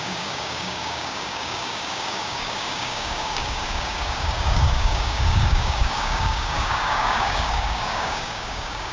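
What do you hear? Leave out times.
Flower stems rustling as a bouquet is handled, over a steady outdoor hiss.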